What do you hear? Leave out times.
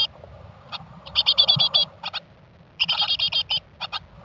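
Japanese tit calling.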